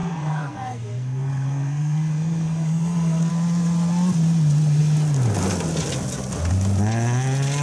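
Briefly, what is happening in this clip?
Rally car engines at full throttle, the pitch climbing and dropping again and again through gear changes and lifts, heard from several cars one after another.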